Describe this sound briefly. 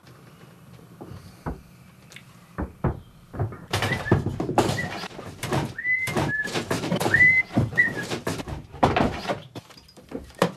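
Irregular knocks and thumps.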